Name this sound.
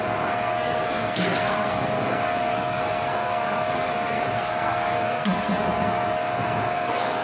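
display machine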